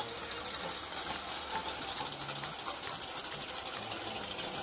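A steady high hiss over the low running of a vintage truck's engine as it drives slowly past.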